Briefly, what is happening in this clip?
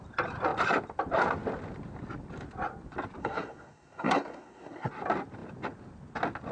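Old metal roof flashing being pried and torn off with a pry bar: irregular scraping and crinkling of sheet metal, with several sharp knocks and clinks of the bar.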